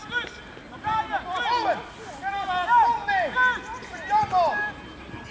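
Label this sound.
shouting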